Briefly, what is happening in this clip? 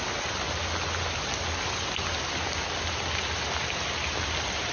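Steady rain falling on a waterlogged hog-fuel and gravel paddock, an even hiss with a low steady rumble underneath and a couple of sharp drip ticks.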